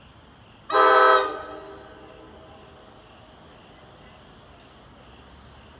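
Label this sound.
train horn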